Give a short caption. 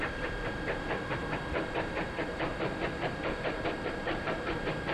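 Steam locomotive pulling a train away.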